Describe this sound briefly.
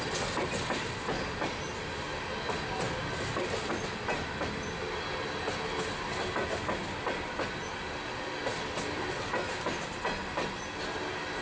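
Empty steel coal hopper cars of a slow freight train rolling past: a steady rumble of steel wheels on rail, with repeated clicks as the wheels cross rail joints.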